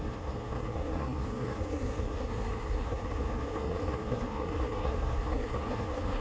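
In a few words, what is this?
truck engine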